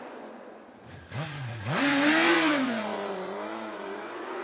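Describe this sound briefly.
Sportbike engines on a mountain road: a fading engine.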